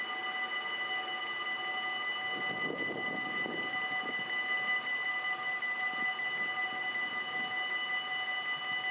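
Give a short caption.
Dutch level crossing (AHOB) warning bells ringing steadily, several bells at once, signalling an approaching train.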